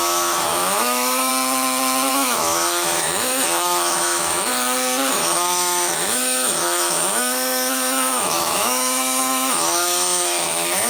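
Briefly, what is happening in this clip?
Pneumatic carving hammer chiselling a stone block.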